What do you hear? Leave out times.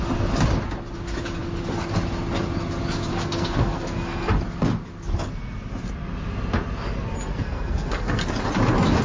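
Hydraulic bin lift on a Dennis Elite Plus refuse truck raising, tipping and lowering a large wheeled bin over the running truck.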